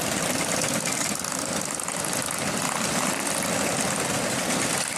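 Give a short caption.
Many Harley-Davidson V-twin motorcycle engines running together as a group of bikes pulls away one after another.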